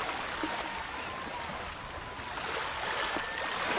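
Heavy monsoon rain falling, a dense steady hiss that grows a little louder near the end.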